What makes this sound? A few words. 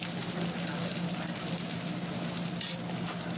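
grilling fish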